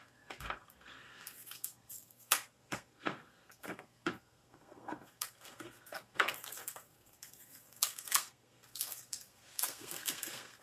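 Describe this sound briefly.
Scissors snipping at plastic packaging while hands crinkle and work at it: irregular sharp snips and clicks, with short stretches of crackling plastic.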